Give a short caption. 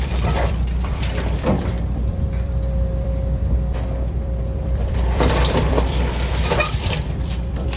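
Tracked excavator with a scrap grapple running, its diesel engine under a steady whine, as the grapple pulls wire and scrap metal off a trailer.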